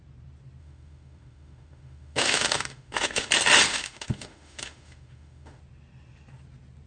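Plastic blind-bag wrapper crinkling and tearing open in a burst of about two and a half seconds, starting a little before the middle, with a low bump partway through.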